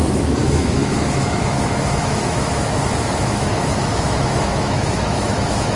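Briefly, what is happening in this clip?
Cessna Caravan's PT6A turboprop engine and propeller running steadily, heard from inside the cabin.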